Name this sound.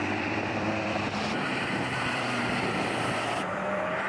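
car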